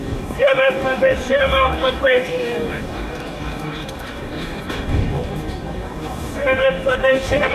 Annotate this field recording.
man with two wooden sticks moves arduously and slow along the street